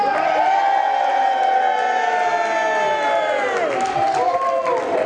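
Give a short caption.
A group of women shouting a cheer together.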